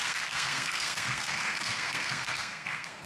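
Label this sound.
applause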